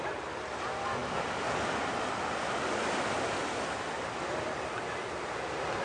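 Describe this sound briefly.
Atlantic surf washing onto a sandy beach: a steady, even rush of breaking waves.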